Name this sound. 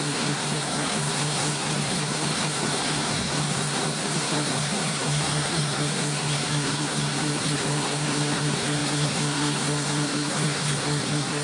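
diesel generator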